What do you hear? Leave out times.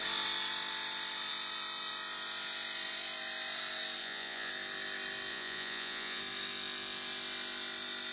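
CNC stone bridge saw with a diamond blade, running.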